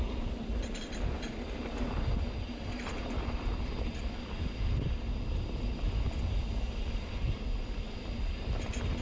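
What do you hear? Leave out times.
Trek Roscoe 8 hardtail mountain bike riding over a rough dirt trail: a continuous rattle and rumble from the tyres, chain and frame, with a steady low hum and scattered clicks. Wind buffets the action camera's microphone.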